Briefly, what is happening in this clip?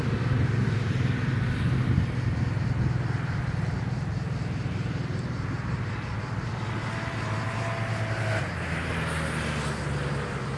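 Jet airliner engines running: a rumble that swells to its loudest.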